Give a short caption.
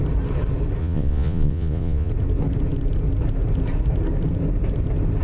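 North Shore Line 749 electric interurban car running at a steady speed, heard from inside the car: a constant rumble of wheels on rail with a steady motor and gear hum, and occasional faint clicks from the track.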